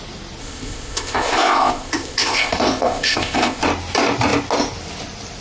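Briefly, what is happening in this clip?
Spatula stirring and scraping a thick onion and tomato masala against the side and bottom of a metal pot.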